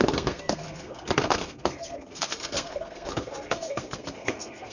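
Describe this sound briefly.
Cardboard box and foam packing being pulled open and handled.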